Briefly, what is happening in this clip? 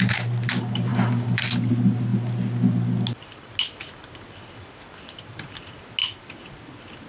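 Chocolate mousse squeezed from a piping bag onto cranberry sauce in a glass: soft squishes and small crinkles of the bag, with a few light clicks.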